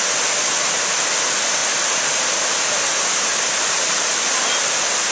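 Steady rush of fast-flowing river water below a dam: a constant, even hiss with no breaks.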